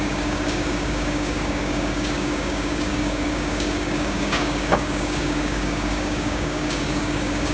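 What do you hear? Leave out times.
Steady drone of running workshop machinery.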